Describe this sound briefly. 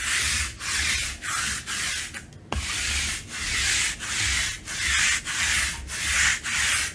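Rubbing by hand against a surface.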